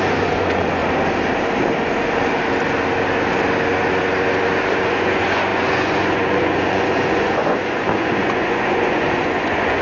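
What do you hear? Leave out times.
Car being driven along a road: steady engine and tyre noise, with a faint engine hum that drifts slightly in pitch.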